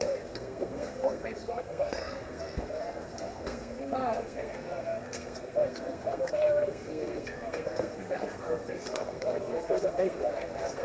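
Overlapping, indistinct chatter and calls from many voices of players and onlookers, with a few sharp clicks or knocks.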